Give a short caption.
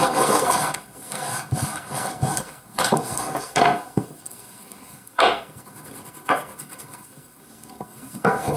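Crayons scribbling and rubbing on paper on a table: a fistful of crayons bundled together and a single crayon, in stretches of quick back-and-forth strokes with short pauses and a few sharp taps.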